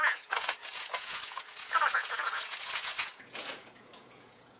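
Anti-static plastic bag crinkling and rustling with quick crackles as a computer motherboard is slid out of it, stopping about three and a half seconds in.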